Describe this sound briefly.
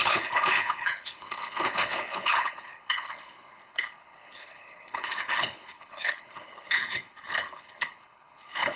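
Steel knife and fork scraping and clinking on a glazed ceramic plate while cutting a pork chop.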